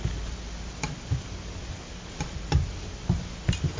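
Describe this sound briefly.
Small irregular metallic clicks and taps from the cast-iron igniter of a hit-and-miss engine being worked by hand with locking pliers clamped on it.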